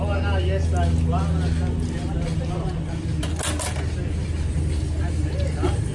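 A steady low motor hum, with faint voice-like sounds in the first couple of seconds and two sharp clicks a little past halfway.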